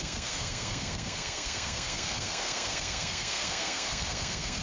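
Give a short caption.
Waterfall pouring into a rock pool: a steady, loud rush of falling water, with wind buffeting the microphone in uneven low rumbles.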